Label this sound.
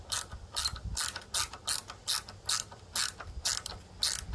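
ratchet wrench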